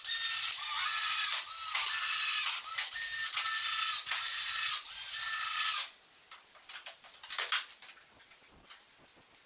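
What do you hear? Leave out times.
Cordless drill running in a series of short bursts, its motor whine rising and dipping with each one.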